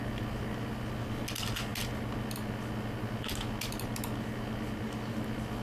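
Computer keyboard keys clicking as shortcut keys are pressed, in a few short scattered clusters, over a faint steady low hum.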